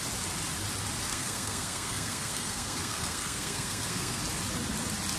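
Steady soft sizzling from a pan on the heat, the chicken masala frying beneath a layer of boiled rice.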